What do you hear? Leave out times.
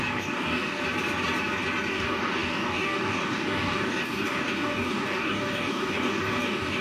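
Large metal-working lathe running while its cutting tool turns a long metal bar.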